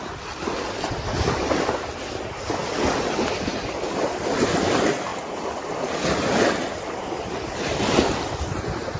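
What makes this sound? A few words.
ocean waves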